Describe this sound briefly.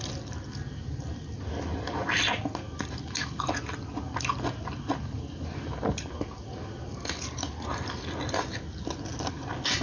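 Roast chicken being bitten, torn and chewed with the mouth close to the microphone: irregular wet smacks and sharp clicks.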